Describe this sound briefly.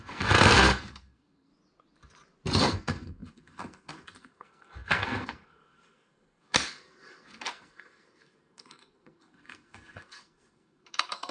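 Cordless drill-driver backing out small screws from a POS terminal's sheet-metal housing in several short bursts, the motor whine rising and falling with each burst. Sharp clinks of screws and parts being handled come between the bursts.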